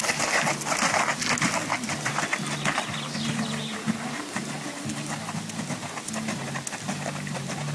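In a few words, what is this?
horse hooves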